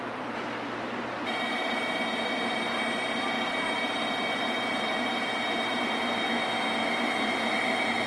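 A JR Kyushu 885 series 'Sonic' electric limited express pulling into the platform. From about a second in, its rumble comes with several steady high ringing tones and grows slowly louder. Before that there is only low platform noise.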